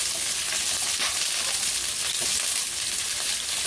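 Cauliflower florets sizzling in hot oil in a stainless steel pan: a steady hiss with scattered crackles.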